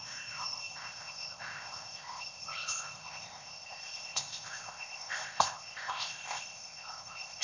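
Steady high-pitched insect drone, with a few short sharp clicks and rustles over it, the loudest about five and a half seconds in and just before the end.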